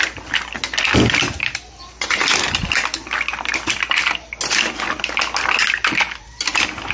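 Rapid, irregular clicking and clattering, with a dull knock about a second in.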